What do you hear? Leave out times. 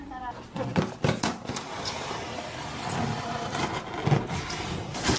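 A styrofoam delivery box being opened and its packaging handled: irregular scrapes, rustles and sharp knocks.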